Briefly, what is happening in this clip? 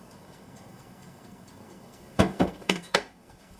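Kitchen handling sounds: scattered clicks and knocks of containers and utensils being set down and moved.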